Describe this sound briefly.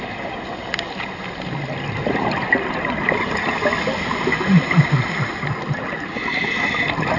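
Underwater scuba breathing: a diver's regulator bubbles gurgling, swelling with each exhalation and fading between breaths, three or four slow cycles.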